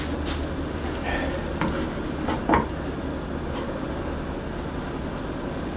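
An egg frying in a Slip Stone nonstick frying pan, sizzling quietly over a steady low hum. A couple of light clicks come about one and a half and three seconds in.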